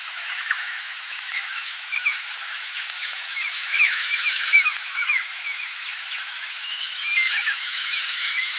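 Wildlife ambience: a steady high insect hum with scattered short chirping calls, busiest about three and a half to four and a half seconds in. The sound is thin, with no bass.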